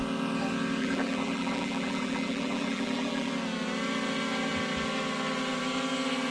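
DJI Mini 3 Pro drone hovering low, its propellers giving a steady whine. The pitch dips briefly about three and a half seconds in, then returns.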